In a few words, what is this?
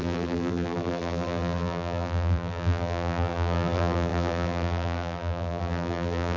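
ocean waves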